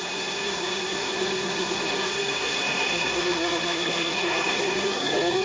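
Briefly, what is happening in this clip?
CNC wood lathe hollowing the inside of a spinning wooden blank: a steady machine whine with the scraping of the cutting tool in the wood, swelling and easing as the tool works.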